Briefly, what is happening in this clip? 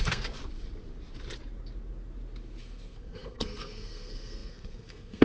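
Car cabin noise picked up by a dashcam as the car slows to a stop.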